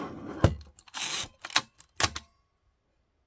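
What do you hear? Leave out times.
Nikon FE2 film SLR being worked through a shutter test: the advance lever ratchets as it cocks the shutter, the shutter-speed dial clicks through its stops, and the vertical-travel titanium focal-plane shutter fires with a sharp click. This comes as about eight bursts of clicking with short pauses between them.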